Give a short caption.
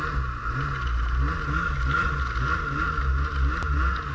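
Snowmobile engine running under throttle through deep snow, heard from on board, its revs rising and falling over and over, with a steady higher whine over the engine note.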